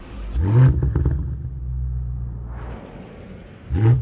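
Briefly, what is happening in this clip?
BMW M8 Competition's twin-turbo V8 through an Akrapovič titanium slip-on exhaust, revving hard.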